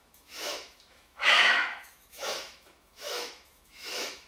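A woman breathing forcefully in the Breath of Joy pattern, three sharp audible inhales then one vigorous exhale. A quick inhale comes first, then a loud exhale about one and a half seconds in, followed by three more short inhales at an even pace.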